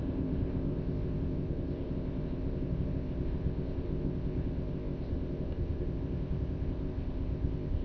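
Steady cockpit noise of a Gulfstream business jet on final approach: a constant low rumble of airflow and engines with no change through the descent.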